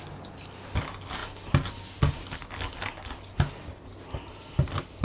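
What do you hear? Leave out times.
Wide brush spreading acrylic paint across a gel printing plate in quick strokes.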